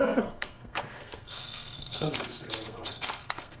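Metal tools clicking and clinking on the valve cover bolts as they are run down, with a short steady powered whir lasting about a second, starting just over a second in.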